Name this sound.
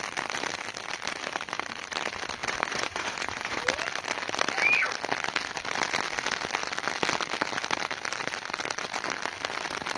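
rain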